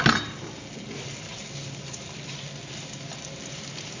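Sliced onion sizzling as it sautés in olive oil in a frying pan, stirred with a spatula. A few short knocks come in the first half-second, then a steady crackling sizzle.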